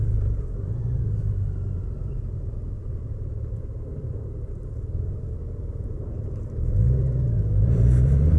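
Honda Gold Wing Tour's 1833 cc flat-six engine running at low revs through a slow U-turn, then rising in pitch and getting louder as it accelerates away about six and a half seconds in.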